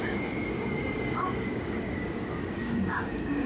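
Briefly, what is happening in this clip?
Interior sound of a New Taipei Metro Circular Line train running.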